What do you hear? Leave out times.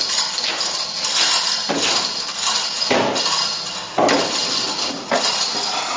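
Chain hoist rattling and clinking steadily as its hand chain is pulled hand over hand, with a few sharp knocks.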